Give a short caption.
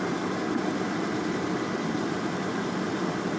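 Steady car engine and tyre noise heard from inside the cabin while driving slowly on snowy streets.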